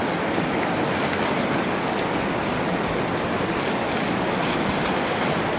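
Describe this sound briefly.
Leafy branches rustling and swishing as they are handled and heaped onto a thatched shelter: a steady dense rustle with a few louder, crisper swishes.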